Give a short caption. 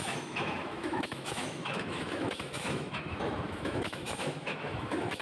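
Decoiler-straightener with NC servo roll feeder running in a sheet-metal press shop: a steady mechanical clatter with frequent sharp metallic knocks.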